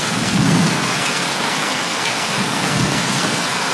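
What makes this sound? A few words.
rain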